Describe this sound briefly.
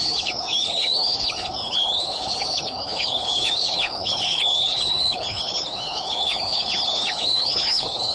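Juvenile bald eagle calling over and over.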